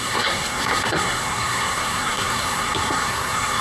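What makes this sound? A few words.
motor parts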